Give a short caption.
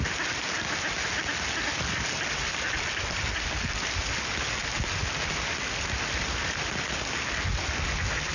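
Rain falling on a pond's surface, a steady patter of many small drops.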